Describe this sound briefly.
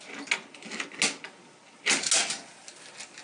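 Hangnail handboard knocking and clacking against a wooden table and a metal pipe rail.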